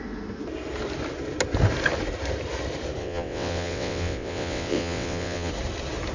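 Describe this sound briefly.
Pleated blind on a camper van's roof skylight being pulled open.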